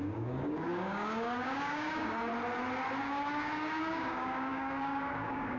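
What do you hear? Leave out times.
Supercar engines accelerating hard past the listener.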